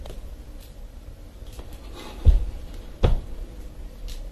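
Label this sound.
fists on floor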